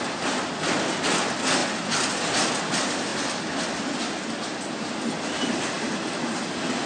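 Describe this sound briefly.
Loaded freight train of autorack cars rolling past at close range: a steady noise of steel wheels on rail.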